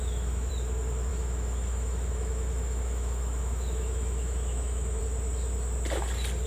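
Steady high-pitched insect drone of a tropical swamp forest, with a wavering lower trill beneath it and a steady low hum. A few faint chirps and a brief rising call about six seconds in.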